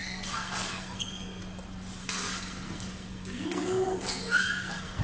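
Badminton shoes squeaking on the court floor in short chirps during a doubles rally, with a few sharp smacks of racket on shuttlecock and a steady low hum underneath.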